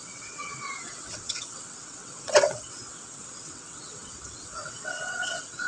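Dawn ambience beside a flowing stream: a steady high insect hum, short bird calls in the first second, a sharp knock about two and a half seconds in, and a rooster crowing near the end.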